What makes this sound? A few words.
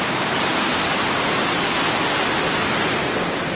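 rushing water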